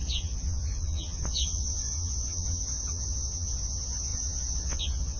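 Steady high-pitched drone of insects, with a few short bird chirps scattered through it.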